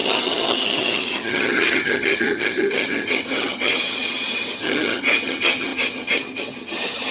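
A man doing a calming breathing exercise: several long, deliberate breaths in and out to fight off a panic attack.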